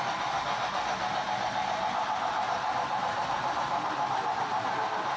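HO scale model passenger train rolling past close by: a steady whirr of metal wheels on metal rail with a quick, even clatter.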